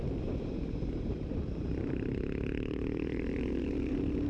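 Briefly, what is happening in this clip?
CCM 604 supermoto's single-cylinder engine running at speed, under heavy wind rush on the microphone.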